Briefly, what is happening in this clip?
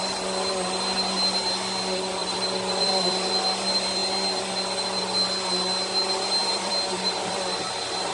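Bissell Powerforce Helix bagless upright vacuum running while pushed over carpet: a steady motor drone with a thin high-pitched whine on top, its pitch wavering slightly.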